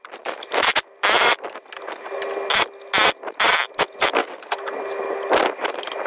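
Hand tools being worked on a diesel engine's top end: a series of short rasping bursts and sharp metallic clicks at uneven intervals.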